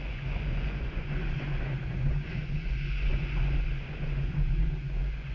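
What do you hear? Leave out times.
Small waves breaking and washing up the sand close by, a continuous surf hiss, with wind buffeting the microphone as a steady low rumble.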